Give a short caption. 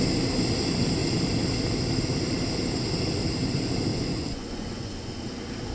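Metal clinks and clatter as a hot sandwich maker is filled and clamped shut.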